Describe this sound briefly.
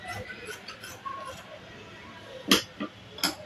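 Dressmaking scissors snipping through a length of fabric, a run of faint clicks.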